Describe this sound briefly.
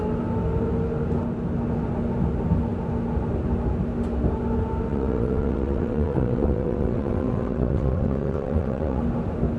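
Duewag B80D light-rail car under way: its traction motors whine and climb steadily in pitch as the car gathers speed, over a steady hum and the deep rumble of the running gear.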